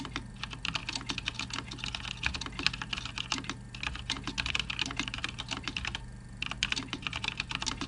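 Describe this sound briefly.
Fast touch typing on a Cooler Master Storm QuickFire Rapid mechanical keyboard with linear Cherry MX Black switches and Vortex PBT doubleshot keycaps, its case cover removed.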